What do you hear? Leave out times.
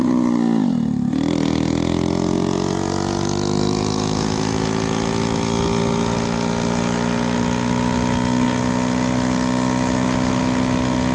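Honda QA50 minibike's small single-cylinder four-stroke engine running under way.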